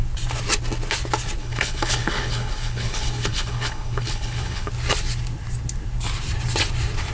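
Scattered light clicks and paper handling as the stitching threads down the middle of a composition notebook are cut and its sheets worked loose, over a steady low hum.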